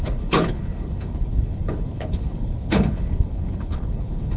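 The steel hood of a 1981 Jeep CJ7 being raised and held open, giving two sharp knocks about half a second and three seconds in and a few lighter clicks, over a steady low rumble.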